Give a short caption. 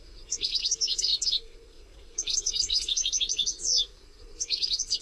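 European goldfinch (Carduelis carduelis) singing.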